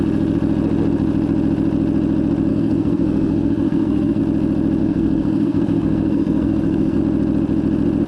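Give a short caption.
Aprilia Tuono V4 motorcycle engine idling steadily in neutral through a Racefit aftermarket exhaust, recorded from a microphone on the bike.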